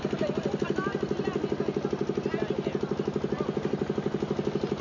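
An engine idling steadily, with a fast, even throb of roughly ten to twelve beats a second.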